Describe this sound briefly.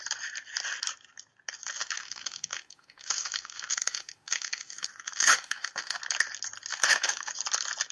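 Trading-card pack wrapper being crinkled and torn open right at the microphone: a dense crackling with sharp clicks and a few brief pauses.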